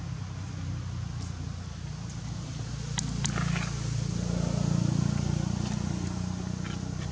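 Low rumble of a passing vehicle that builds to its loudest about halfway through and then fades, with two sharp clicks just before the peak.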